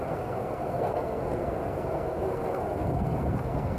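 Wind buffeting the camera's microphone: a steady low rumbling noise.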